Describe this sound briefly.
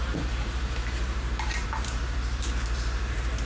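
Steady low electrical hum, with a few soft clicks and taps of trading cards being handled and set down on a stack.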